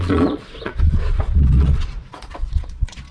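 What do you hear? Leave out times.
A short animal call, with scattered knocks, clicks and rustling around it.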